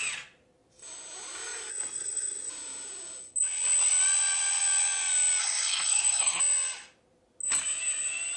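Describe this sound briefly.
The hydraulic pump of a 1:16 Huina 336 RC hydraulic excavator whining in repeated runs that start and stop, its pitch rising and falling as the boom, stick and bucket are worked.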